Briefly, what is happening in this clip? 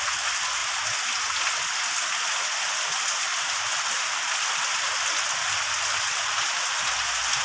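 Heavy rain falling steadily, splashing into puddles and pouring off roof edges.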